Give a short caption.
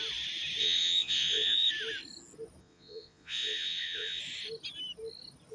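Outdoor wild animal sounds.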